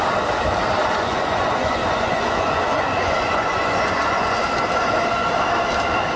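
JR East E233-1000 series electric commuter train running along the line, heard from inside the leading car: a steady rumble of wheels on rail with several steady high tones above it.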